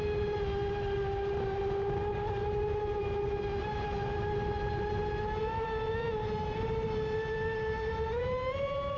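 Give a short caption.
Leopard 4082 2000kv brushless motor in an RC speedboat's Dominator hull, heard from on board: a loud, steady high whine at speed with water rushing under the hull.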